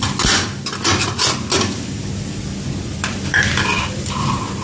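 Stainless-steel spoon and spice tins clinking and knocking: a sharp knock about half a second in, then several lighter clinks, and a faint short ring near the end.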